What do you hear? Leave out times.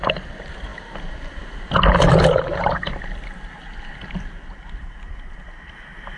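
Shallow ocean surf washing over a camera held at the waterline: about six loud rushing splashes as waves break over it, with the steady hiss of foam between them.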